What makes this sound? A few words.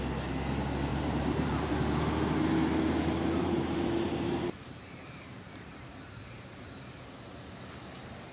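bus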